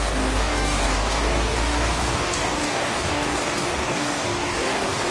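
Steady rain falling, an even hiss with scattered sharp ticks of nearby drops. A low rumble underneath stops about two seconds in.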